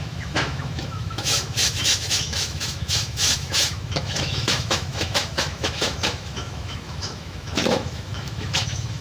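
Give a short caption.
Clothes being washed by hand in a basin of water: irregular splashes, drips and the rubbing and squeezing of wet fabric.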